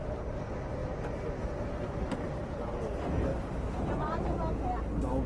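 Crowded subway car ambience: a general rumble and hiss of the train and station, with several passengers' voices chattering, clearer from about three and a half seconds in, over a steady low hum.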